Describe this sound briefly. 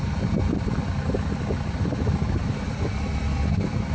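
Engine of a homemade truck-mounted log splitter running steadily.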